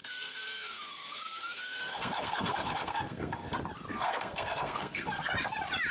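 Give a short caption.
Hardwood being cut with a hand saw, in several runs of quick back-and-forth strokes with short pauses between them.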